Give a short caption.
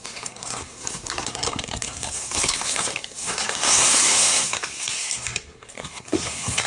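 Plastic shipping mailer bag being crinkled and torn open by hand: continuous crinkling and tearing of the film, with a few sharper cracks.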